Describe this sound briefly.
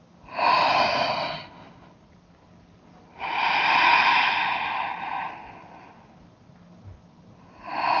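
A woman breathing slowly and deeply, each breath clearly heard.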